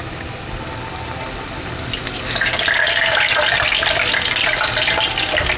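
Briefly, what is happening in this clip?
A pan of sweet-and-sour sauce with shami patties in it, bubbling and sizzling as it comes to the boil.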